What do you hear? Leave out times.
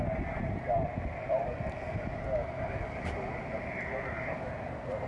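Another amateur station's voice coming back through the FO-29 satellite, heard from a Yaesu FT-817ND transceiver: thin, narrow single-sideband speech over steady receiver hiss.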